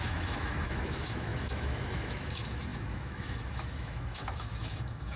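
Metal band-type filter wrench clicking and scraping against a skidsteer's hydraulic filter canister as it is set and pulled on, a few sharp clicks over a steady low hum; the filter is stuck tight.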